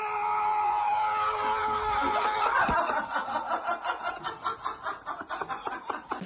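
People laughing: a long drawn-out note for the first couple of seconds, then rapid chuckling pulses several times a second.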